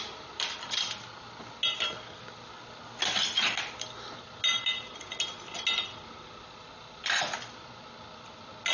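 Metal kitchen tongs clinking against steamed littleneck clam shells and a ceramic plate as the clams are set down one by one, in scattered clusters of short clinks with pauses between.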